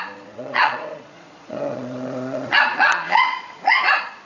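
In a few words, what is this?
dog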